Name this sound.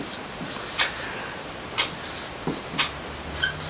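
clock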